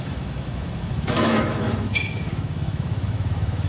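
Steady low rumble of road traffic, with a louder brief sound with a ringing, pitched quality about one and a half seconds in.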